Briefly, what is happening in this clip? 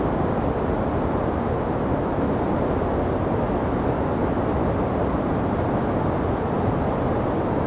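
Pemigewasset River in flood, its muddy whitewater rushing over the rapids through a rocky gorge: a loud, steady rush of water without a break.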